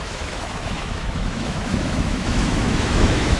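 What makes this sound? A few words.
sea waves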